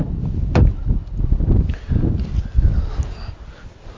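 Citroen Grand C4 Picasso driver's door pulled open by its keyless-entry handle, the latch giving one sharp click about a second in. This is followed by the shuffling and rustling of someone climbing into the driver's seat.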